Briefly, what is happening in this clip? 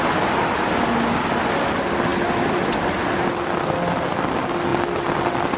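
Steady rain falling, a dense even hiss.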